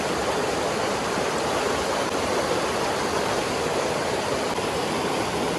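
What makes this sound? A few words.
river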